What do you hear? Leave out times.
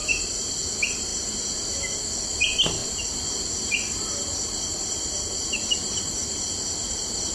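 Steady high-pitched insect chorus with a fine, even pulsing, running throughout.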